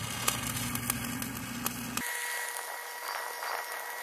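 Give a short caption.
Stick-welding arc on a pipe weld, run uphill at about 107 amps, crackling with many sharp pops.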